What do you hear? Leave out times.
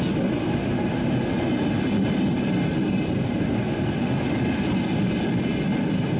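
A long train passing at close range, its wheels running over the track at a steady, loud level.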